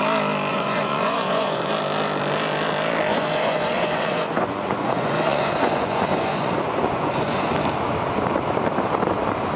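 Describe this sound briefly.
Trophy truck's V8 engine running hard, its revs rising and falling in quick waves.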